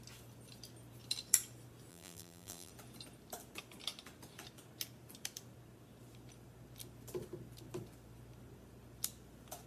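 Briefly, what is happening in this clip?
Steel parts of a homemade takedown .22 rifle clicking and clinking as it is unpacked and fitted together.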